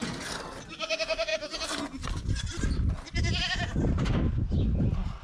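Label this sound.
goat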